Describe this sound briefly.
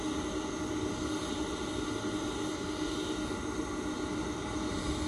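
Boeing 747-400 Dreamlifter's four turbofan jet engines running at taxi power as the aircraft rolls slowly past, a steady drone with a strong low hum and a higher whine.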